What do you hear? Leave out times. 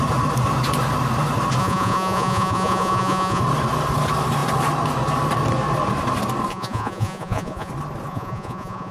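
Motorized potter's wheel running with a steady hum and a thin high whine, with a few sharp clicks over it.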